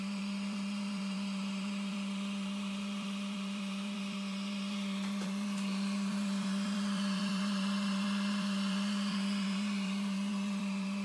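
xBot 3D printer running a print: a steady low hum under a hiss of fans. Higher motor whines rise and fall as the print head moves, plainer in the second half.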